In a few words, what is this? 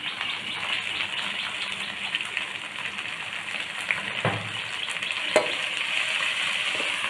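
frying food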